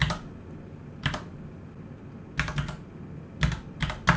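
Computer keyboard keystrokes: a dozen or so sharp clicks, single or in quick clusters of two or three, as numbers are typed into a calculator.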